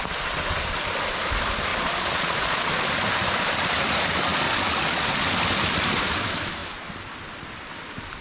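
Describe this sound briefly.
Small waterfall splashing down a rock face onto stones right beside the trail: a steady rush of falling water that grows louder.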